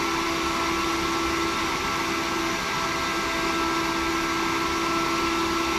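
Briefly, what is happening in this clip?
Server cooling fan running steadily, a noisy whir with a steady low hum and a fainter higher tone, with two faint clicks late on.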